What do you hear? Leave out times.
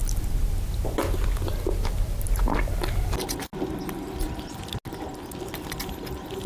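Close-miked chewing and wet mouth sounds of soft rice biryani and kofta, with short clicks and scrapes of a metal spoon against a ceramic plate.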